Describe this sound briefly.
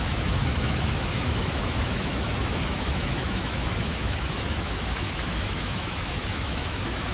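Steady rainfall, an even hiss of rain with a low rumble underneath.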